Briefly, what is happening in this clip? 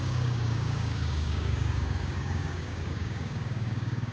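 Street traffic of cars and motor scooters passing one after another, each engine swelling and fading, with a steady street hum beneath.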